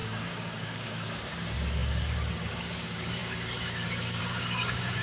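Mitsubishi L300 pickup's engine running steadily, with a deeper low rumble swelling for about a second, one and a half seconds in.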